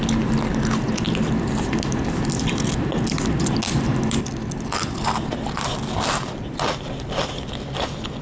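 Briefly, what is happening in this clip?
Close-up crunching and chewing of strawberry Pocky biscuit sticks.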